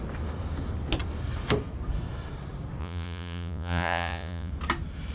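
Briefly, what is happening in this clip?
Latch clicks of a fire engine's driver door being opened.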